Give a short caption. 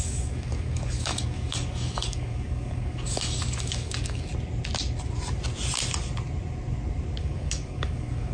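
Foil and plastic drink sachets crinkling as they are picked up and handled.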